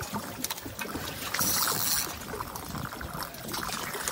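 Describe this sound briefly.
Water lapping and splashing against the hull of a small drifting boat, uneven and fairly quiet, with scattered faint clicks.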